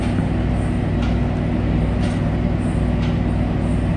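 Steady low hum, with a few faint strokes of a pen writing on paper about a second apart.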